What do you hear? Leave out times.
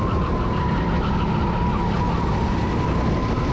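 Go-kart engine running at speed through a lap, its pitch climbing along the straights and dropping briefly into each of several corners before picking up again.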